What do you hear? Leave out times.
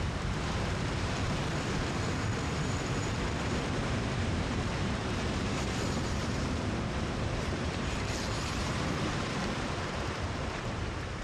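Ocean surf washing over a rocky boulder shore: a steady wash of noise with a heavy low rumble underneath.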